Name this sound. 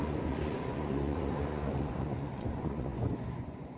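train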